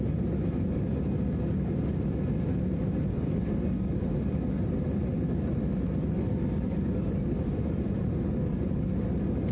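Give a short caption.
Airbus A320's jet engines at takeoff thrust during the takeoff roll, heard inside the cabin as a loud, steady rumble with a faint steady whine above it.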